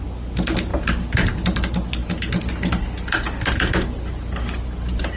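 Typing a password on a computer keyboard: a quick run of key clicks that starts just under half a second in and stops about three and a half seconds in, with a few louder keystrokes near the end of the run.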